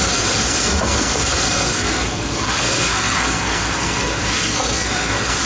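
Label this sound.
hiss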